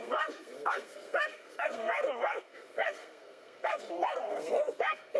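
Dogs barking and yelping in a rapid, agitated string of short barks while confronting a snake.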